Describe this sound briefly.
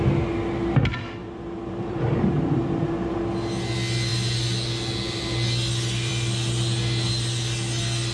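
Table saw ripping hard jatoba flooring into strips, its motor running steadily under the cutting noise of the blade in the wood.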